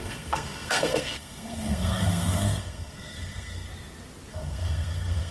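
A sleeping person snoring: two long, rough snores, about one and a half and four and a half seconds in. A few sharp clicks come about half a second in.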